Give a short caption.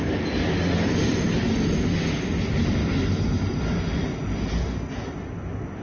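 Pullman Standard R46 subway car heard from inside as it pulls out of a station.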